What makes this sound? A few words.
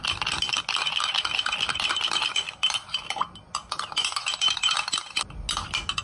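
spoon stirring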